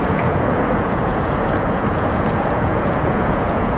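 Steady rushing of wind and water around a small inflatable boat, an even noise that holds at one level.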